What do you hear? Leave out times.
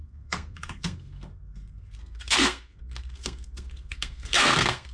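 Packing tape pulled off the roll in about seven short, loud strips and pressed onto a cardboard box to seal it, with rustling and taps of the box between pulls.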